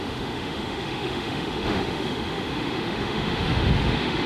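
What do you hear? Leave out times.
Steady outdoor ambience at a watering hole.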